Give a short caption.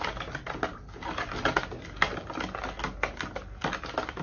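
A spoon stirring blended ginger, rice and sugar in a small plastic bucket: a continuous run of quick, irregular clicks and scrapes against the bucket.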